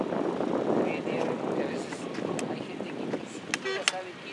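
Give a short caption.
A man's voice addressing a group, indistinct, over steady outdoor background noise.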